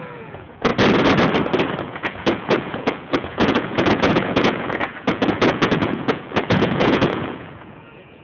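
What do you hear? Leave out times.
Fireworks display: dense volleys of bangs and crackling from bursting aerial shells, coming in waves with brief lulls between them.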